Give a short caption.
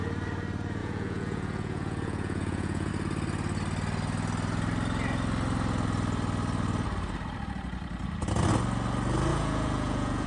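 John Deere GX345 lawn tractor's 20 hp liquid-cooled V-twin engine running steadily as the tractor drives around on its hydrostatic drive.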